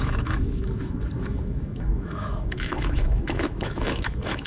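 Crisp crunching bites and chewing of a raw vegetable stick, the crunches starting a little over halfway through and coming in quick, irregular snaps.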